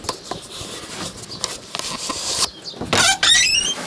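A few light knocks on wooden boards, then a plank door squeaking on its hinges as it is pulled open: a short, high, rising squeal about three seconds in.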